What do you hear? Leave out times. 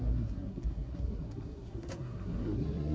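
Car engine and road noise heard from inside the cabin.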